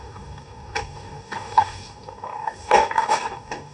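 Clear plastic blister pack of a die-cast toy car crackling and clicking in the hands as the car is worked loose, with one sharper click about two and a half seconds in.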